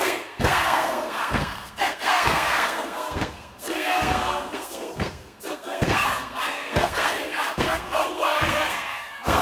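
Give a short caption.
Kapa haka group performing a haka: many voices shouting the chant in unison, over a steady beat of hand slaps on chests and thighs.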